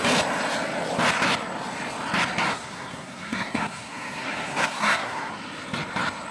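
Small jet engine on a jet-powered portable toilet running as a steady rushing roar with short louder surges, fading steadily as the vehicle moves away.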